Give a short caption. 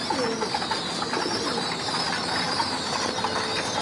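Caged pigeons in a loft: a few low coos over a continuous high-pitched chirping chatter from birds, with occasional wing flutters.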